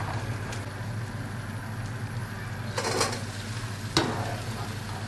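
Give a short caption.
Lokma dough balls frying in oil in a nonstick frying pan with a faint sizzle, while a wire mesh skimmer scrapes and taps against the pan about half a dozen times as the balls are turned and lifted out.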